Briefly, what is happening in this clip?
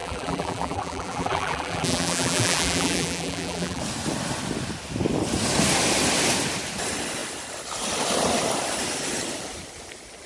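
Surf breaking and washing up a sandy beach, with wind.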